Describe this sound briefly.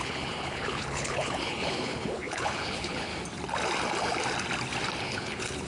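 Water swishing and sloshing around a hunter's chest waders as he wades through waist-deep water.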